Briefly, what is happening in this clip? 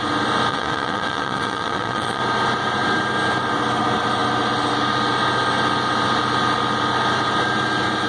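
Aircraft pushback tug's engine running steadily under load, with a steady whine over it.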